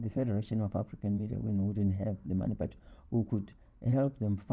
Emerald Hill, Harare, Zimbabwe - Mavis Moyo Development Through Radio…
… Mavis takes us through her story as a rural woman entering broadcasting profession. Her passion for the development of rural women made her the driving force of the Development Through Radio project in the 1980s; and this is what she describes for us here…
Mavis Moyo, veteran broadcaster with ZBC Radio 4, founding member of Federation of African Media Women Zimbabwe (FAMWZ).
18 September, ~11:00